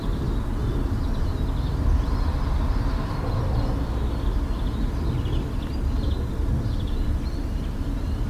all the mornings of the ... - mar 24 2013 sun